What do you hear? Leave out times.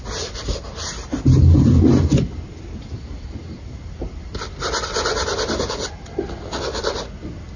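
Wax crayon rubbing and scratching on paper in runs of quick repeated strokes, faint.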